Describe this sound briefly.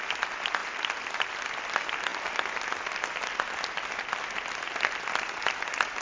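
Audience applauding: dense, steady clapping from a large crowd in a hall.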